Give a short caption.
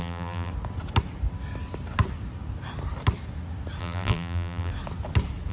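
Basketball dribbled on an asphalt court in hang-and-cross dribbles.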